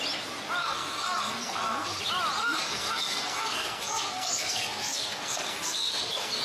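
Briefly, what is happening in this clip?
Small songbirds chirping busily in short, high notes, several birds overlapping.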